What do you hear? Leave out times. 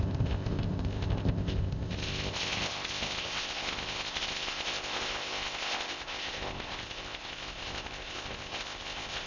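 Rain falling on a car's roof and windshield, heard from inside the cabin over a low steady rumble.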